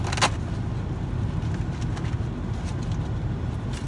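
A short rasp of Velcro about half a second in as a padded divider is pulled free or pressed into place in a travel cosmetic organizer, followed by a few faint handling clicks. Underneath runs the steady low rumble of a car's cabin.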